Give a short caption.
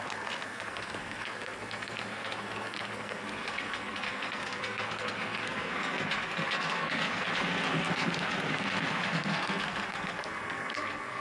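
OO gauge model trains running on the track: wheels clicking and rattling over the rails.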